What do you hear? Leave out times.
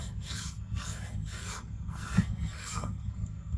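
An animal's short cry falling in pitch.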